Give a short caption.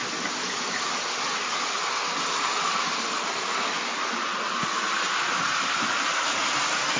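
Model A4-class locomotive and coaches running on the layout's track.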